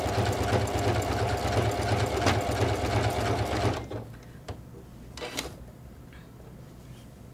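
Janome Memory Craft 14000 computerized sewing machine stitching at a fast steady speed through quilt binding, then stopping about halfway through. A few faint clicks follow.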